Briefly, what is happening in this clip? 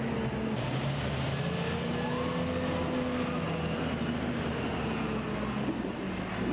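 Valtra T214 tractor's six-cylinder diesel engine working under load on a silage clamp, its revs rising and falling as it climbs and pushes grass up the pit.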